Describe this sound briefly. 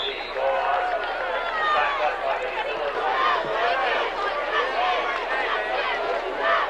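Football crowd in the stands, many voices shouting and calling out over one another.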